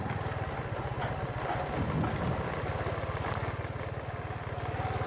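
Motorbike engine running at a steady speed with a fast, even beat, with wind noise on the microphone.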